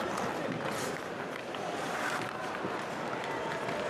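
Ice hockey arena crowd noise, with many scattered sharp clicks and scrapes from play on the ice: sticks, puck and skates.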